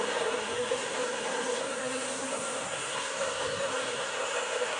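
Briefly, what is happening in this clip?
Converted PM25MV CNC mill's spindle running steadily while an end mill cuts aluminium: a steady whine with a hiss of cutting over it.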